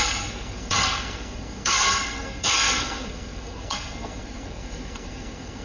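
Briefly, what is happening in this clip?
A hammer striking the steel ring of a large multi-piece off-road tyre rim.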